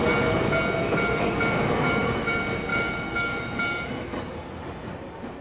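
Level-crossing warning bell dinging about twice a second over the rumble and wheel clatter of a passing Jōmō Electric Railway train. The bell stops about three and a half seconds in as the train clears, and the train noise fades.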